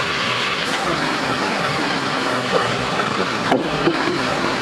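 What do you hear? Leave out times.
Case 956 XL tractor's six-cylinder diesel engine running steadily, driving a Binderberger Gigant 30 Z wood splitter, with a few sharp knocks of logs being handled.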